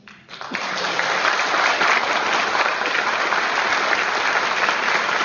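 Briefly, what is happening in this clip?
Concert audience applauding: after a moment of near quiet.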